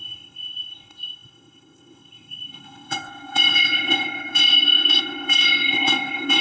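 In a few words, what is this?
crossing bell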